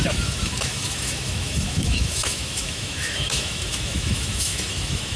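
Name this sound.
kicking paddle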